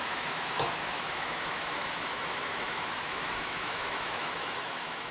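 Steady hiss of compressed air from a mist-coolant nozzle blowing on the cutter while a milling machine makes a finishing pass, with one sharp click about a second in. The hiss fades out near the end as the air is shut off.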